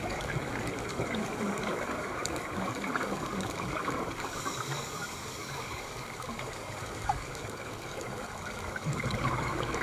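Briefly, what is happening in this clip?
Underwater ambience through a camera housing.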